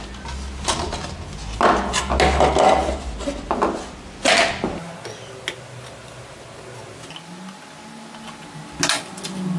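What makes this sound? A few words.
3D pen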